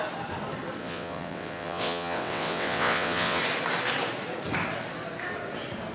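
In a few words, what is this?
crowd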